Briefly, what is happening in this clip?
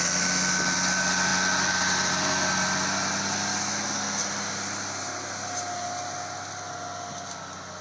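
Ford 8630 tractor's diesel engine working under load as it pulls a roll-over plough.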